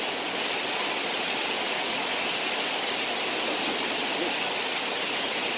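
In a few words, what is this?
stream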